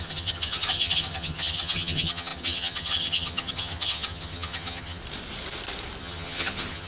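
Hand-operated winch ratcheting as it tensions the rope on a leaning tree: rapid, irregular clicking that thins out about halfway through, with one sharper click near the end.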